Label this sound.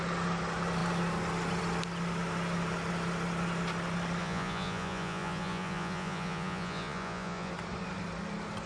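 access lid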